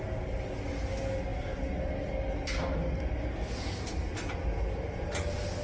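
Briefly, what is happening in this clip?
Ride inside the car of a 2004 MP indirect hydraulic elevator travelling down. There is a steady low rumble with a faint steady hum, and a few sharp clicks.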